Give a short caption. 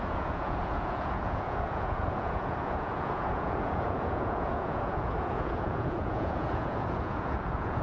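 Steady, unbroken noise of motorway traffic: tyre noise and engines of lorries and cars passing on the carriageways.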